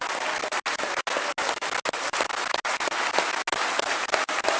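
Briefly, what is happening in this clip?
A large crowd applauding.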